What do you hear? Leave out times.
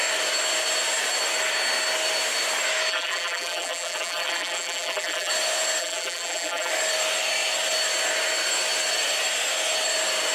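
Red upright stick vacuum cleaner running on a rug: a steady motor whine over airflow hiss.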